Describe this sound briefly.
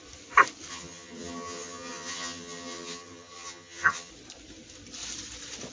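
A bird cooing faintly and stingless bees buzzing around an opened hive.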